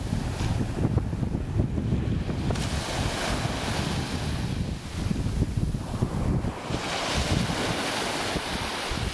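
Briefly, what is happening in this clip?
Small waves breaking and washing up onto a sandy beach, with wind buffeting the microphone in gusts.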